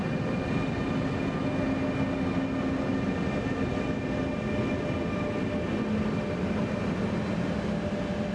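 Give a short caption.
Locomotive-hauled passenger train rolling past, its coaches' wheels rumbling and clattering on the rails, with a steady whine over it throughout.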